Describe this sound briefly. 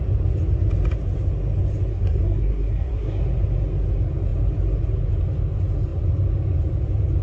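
Route bus running along the road, heard from inside the cabin: a steady low engine and road rumble, with a few faint clicks or rattles now and then.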